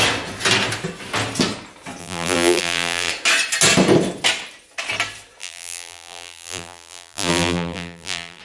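Scrap steel pipe bends and sheet-metal offcuts clanking and rattling against each other in a wooden box as they are shifted about by hand, in irregular clatters, with a louder clang about seven seconds in.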